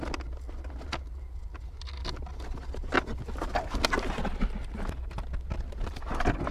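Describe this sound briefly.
Irregular plastic clicks, knocks and rustling of wiring as harness connectors are plugged into a double-DIN car radio and the unit is pushed into the dashboard, over a low steady hum.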